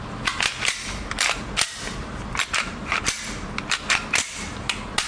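Sharp clicks of a WE G17 gas blowback airsoft pistol's action being worked by hand, as the slide is cycled and the trigger pulled. There are about a dozen snaps, mostly in quick groups of two or three.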